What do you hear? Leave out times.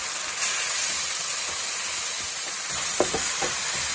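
Coriander paste sizzling as it fries in hot oil and ghee in a non-stick pan, a steady hiss that is loudest just after the paste goes in. A few light knocks come as it is stirred.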